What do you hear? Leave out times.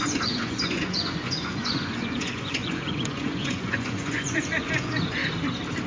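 Songbirds singing in the surrounding trees: short, high, downward-sweeping chirps repeated again and again over a steady open-air background.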